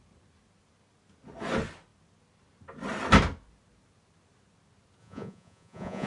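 Wooden bedroom furniture being opened and shut: four short sliding, scraping sounds, the loudest ending in a sharp knock about three seconds in.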